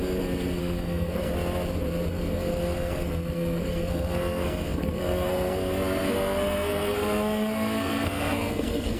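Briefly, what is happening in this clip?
Classic racing car's engine heard from inside the cockpit at full throttle on track, its revs rising and falling several times through the corners, with steady road and wind noise underneath.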